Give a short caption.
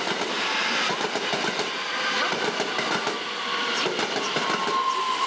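JR West electric train running through a station, its wheels clacking rapidly over points and rail joints.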